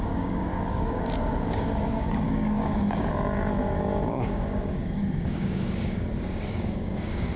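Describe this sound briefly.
Motorcycle engine idling steadily.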